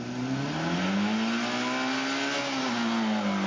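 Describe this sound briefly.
Small hatchback rally car's engine launching hard from a standing start and accelerating away at full throttle. Its pitch climbs.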